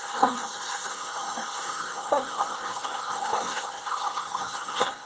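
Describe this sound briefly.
Kitchen faucet spray running steadily into a sink full of water, a continuous hiss and patter.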